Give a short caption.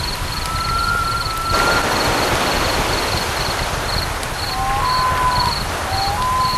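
Short whistled chirps from birds, some sliding up or down in pitch, scattered through a background of hiss. Under them runs a steady, high, finely pulsing tone.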